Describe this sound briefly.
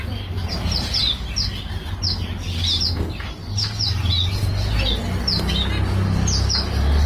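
A flock of captive finches, mostly zebra finches, calling: a constant chatter of short, high, downward-sliding chirps from many birds at once.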